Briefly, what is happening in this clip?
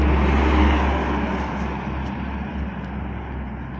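A car driving past in the street.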